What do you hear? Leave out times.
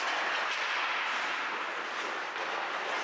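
Steady rushing noise of ice hockey play in a rink, with scattered clicks of sticks and puck and skates scraping the ice as players crowd the net.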